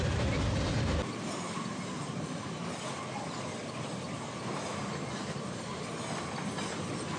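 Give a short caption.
Norfolk Southern freight train passing close by.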